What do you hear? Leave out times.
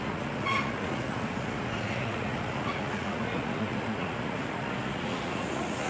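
Stainless-steel diesel railcar standing at the platform with its engine idling, a steady low hum under a constant noisy drone.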